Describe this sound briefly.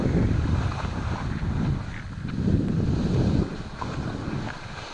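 Wind rushing over a head-mounted camera's microphone during a fast ski descent, with skis hissing and scraping over rough spring snow.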